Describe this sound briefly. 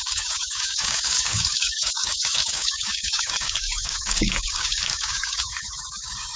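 Sliced onions frying in hot oil in a wok, sizzling steadily, with a few short knocks from the spatula stirring them.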